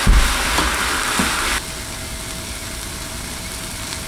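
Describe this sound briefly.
Chickpeas sizzling in a nonstick frying pan as a liquid is poured over them and they are stirred with a wooden spoon, with a few sharp knocks of the spoon against the pan.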